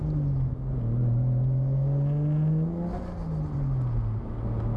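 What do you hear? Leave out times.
Turbocharged Toyota 1JZ straight-six in a Nissan S14 240SX, heard from inside the cabin.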